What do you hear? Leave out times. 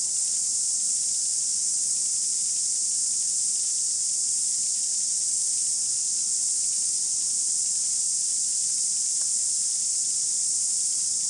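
Dense, steady insect chorus: one unbroken high-pitched buzzing drone that never pauses or changes.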